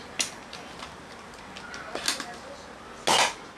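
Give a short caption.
Plastic clicks and clacks of a Nerf Mega BigShot blaster being handled.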